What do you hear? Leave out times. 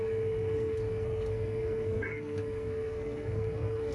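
Tractor engine running steadily, heard from inside the cab: a constant whine over a low drone.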